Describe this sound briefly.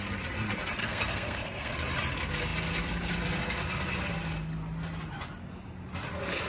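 A motor vehicle passing by.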